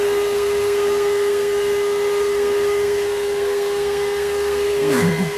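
Cordless stick vacuum cleaner's motor running steadily: an even whine over a rush of air.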